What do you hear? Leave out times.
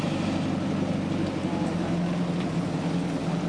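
Engine of a large pre-war sedan running steadily at low revs as the car rolls slowly past, an even low drone.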